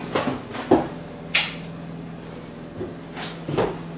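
Footsteps and light knocks in a small room, irregularly spaced, with a sharper click about one and a half seconds in, over a steady low hum.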